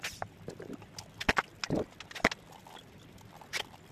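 Scattered sharp clicks and knocks of metal cabinet hinges being picked up and set down on laminated plywood door panels, the loudest three coming close together about two seconds in.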